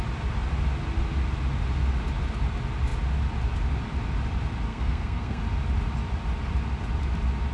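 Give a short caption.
Airbus A320 cabin noise while taxiing: a steady low rumble with a faint, constant whine above it.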